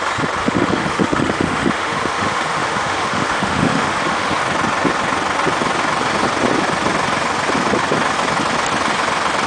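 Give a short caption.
Dump truck's diesel engine running steadily, with irregular low thumps and a few sharp knocks over it.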